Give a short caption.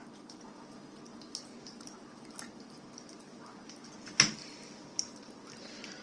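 Dog licking peanut butter off a metal spoon: faint wet smacking and tongue clicks at irregular intervals.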